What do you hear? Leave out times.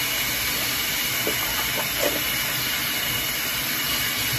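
Bathroom sink tap running steadily, with small knocks and splashes as someone rinses after brushing.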